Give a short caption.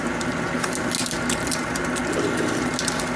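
Several raccoons eating peanuts and seed, with irregular crunching, chewing and small clicks.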